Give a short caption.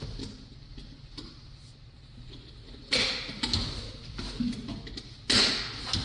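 A stuck sliding glass patio door being tugged without opening.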